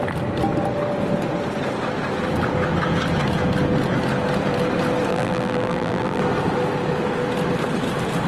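Freight train passing, its locomotives giving a steady engine tone that sinks slightly in pitch over a continuous rumble of rolling wagons, with faint clicks from wheels on the track.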